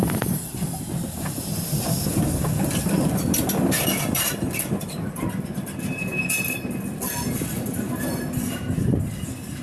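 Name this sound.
steam locomotive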